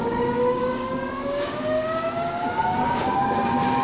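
Kyoto Municipal Subway 50 series electric train pulling away from a station: its traction motors whine in several tones that rise steadily together as it accelerates, levelling off near the end, over the low rumble of the running car.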